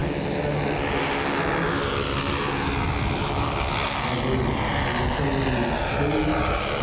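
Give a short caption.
The twelve 10 cc OS glow-plug model engines of a large scale Dornier Do X flying boat model running together at high power, a dense multi-engine propeller drone.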